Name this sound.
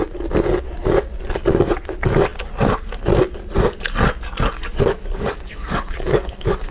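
chewing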